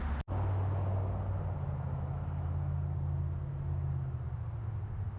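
A low, steady engine hum with an outdoor rumble behind it, starting after a brief cut about half a second in and easing slightly near the end.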